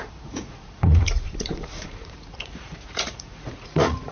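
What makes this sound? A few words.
shot glass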